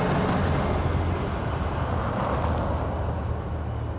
Rijeka, Croatia - Snow on road
Snow on road 2009
December 2009